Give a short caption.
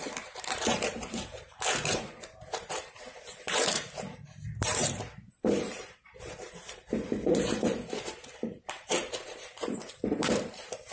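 Dry corn husk being torn into strips and rustled by hand: an irregular run of short, crisp rips and crinkles.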